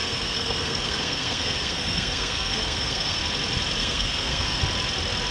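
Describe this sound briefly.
Motorcycle riding at a steady pace on a rough gravel road: the engine runs evenly under a steady rush of road and tyre noise.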